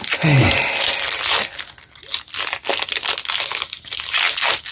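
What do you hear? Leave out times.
Foil Pokémon card booster pack wrapper crinkling in irregular crackles as it is torn and handled.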